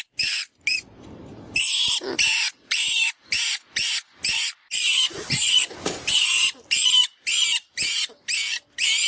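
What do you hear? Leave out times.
Rodent distress call from a FoxPro predator caller.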